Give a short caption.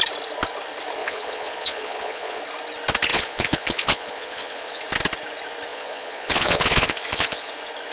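A damp cotton dish towel being folded, twisted and pressed against a granite countertop: scattered rustles, rubs and sharp taps.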